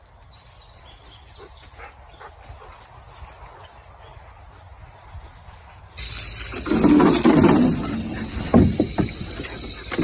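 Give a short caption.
A dog splashing and pawing at the water in a plastic stock tank filled by a running garden hose: irregular splashes and slaps, some sharp and loud.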